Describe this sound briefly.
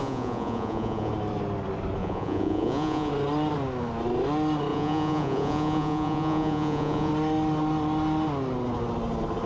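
Small youth dirt bike engine heard from on board while riding, its pitch rising and dropping back again and again as the throttle is opened and eased, with a few longer stretches held at a steady speed.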